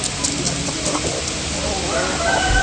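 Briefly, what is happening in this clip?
Free-range chickens calling and clucking.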